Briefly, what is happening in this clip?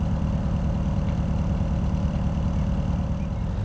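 Narrowboat diesel engines running with a slow, even beat.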